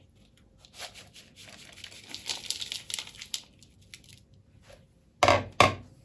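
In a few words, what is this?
pouring nuts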